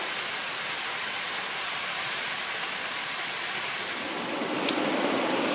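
Steady heavy rain falling, an even wash of noise, with a single short click about five seconds in.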